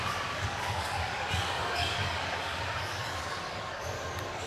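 Basketballs bouncing on a hardwood court, irregular dribbles heard as low thuds over the steady hubbub of a busy multi-court sports hall.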